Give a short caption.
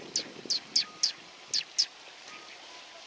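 Eurasian tree sparrow chirping.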